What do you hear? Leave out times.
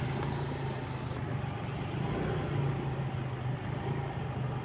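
Motorcycle being ridden at a steady pace: its engine running evenly under road and wind noise.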